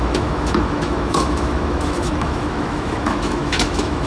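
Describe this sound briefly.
Tennis rally.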